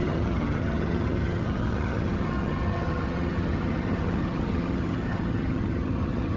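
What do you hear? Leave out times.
New Holland TC33 compact tractor's diesel engine running steadily while driving the field with its PTO rototiller.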